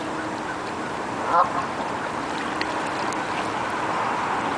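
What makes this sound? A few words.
goose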